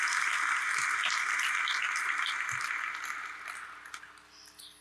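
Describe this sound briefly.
Audience applauding, swelling quickly, holding.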